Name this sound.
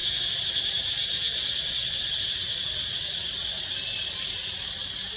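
insects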